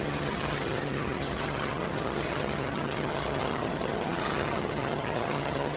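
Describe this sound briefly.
Mixed manifest freight train rolling past, a loud, steady rumble of its wheels on the rails.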